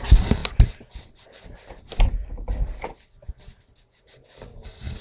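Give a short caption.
Handling noise of a camera being carried and set down: rustling, bumps and sharp knocks close to the microphone, with breathing.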